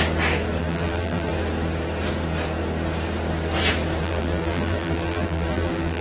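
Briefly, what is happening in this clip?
A rag pad rubbing a thin coat of wipe-on polyurethane onto a wooden chair arm: faint rubbing.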